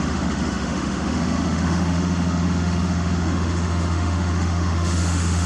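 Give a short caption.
Caterpillar tandem asphalt roller's diesel engine running steadily.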